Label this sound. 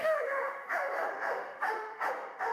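dog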